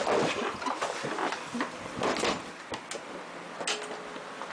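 A door being moved and shut indoors: a few short knocks and rattles.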